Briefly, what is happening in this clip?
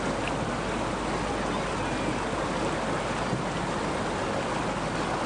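Rushing mountain river: a steady, loud roar of white water running over rocks.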